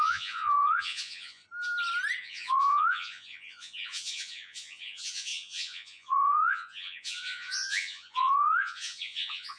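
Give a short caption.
Caged Indian ringneck parakeets calling: short rising whistled notes repeated over and over, often two or three close together, over harsh scratchy chatter.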